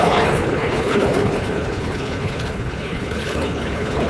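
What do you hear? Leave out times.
Empty covered hopper cars of a grain train rolling past on steel rails: a steady rumble and clatter of wheels on the track.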